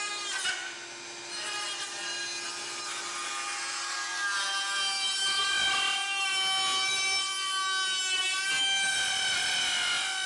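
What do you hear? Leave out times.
Dremel rotary tool with a cutoff wheel switched on and running at a steady high whine.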